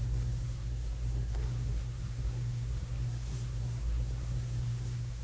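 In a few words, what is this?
hum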